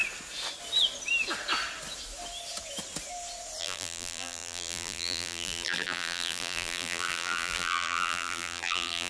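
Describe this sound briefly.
Wild animal calls.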